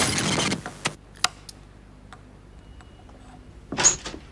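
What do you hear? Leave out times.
A mirror shattering.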